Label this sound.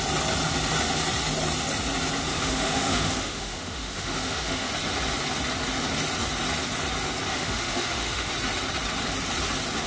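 engine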